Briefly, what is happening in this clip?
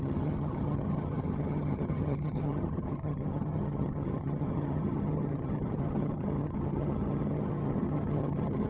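Car driving at a steady pace, heard from inside the cabin: steady engine hum and tyre noise.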